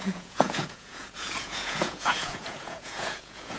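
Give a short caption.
A man's heavy, irregular breathing.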